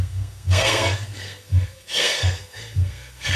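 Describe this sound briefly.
A man breathing hard and rhythmically through a set of barbell lifts.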